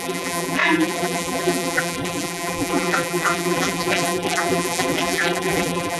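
Wooden spoon knocking and scraping against a stainless steel saucepan while stirring cornstarch slurry into gravy: one sharp knock about half a second in, then light scattered ticks.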